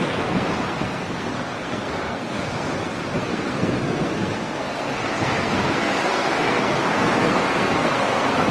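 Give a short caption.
Ocean surf breaking on a sandy beach.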